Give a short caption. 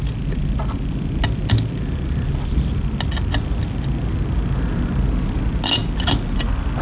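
Sporadic light clicks and clinks of small metal parts of a Rolleiflex Standard camera (a gear assembly and the body casting) being handled.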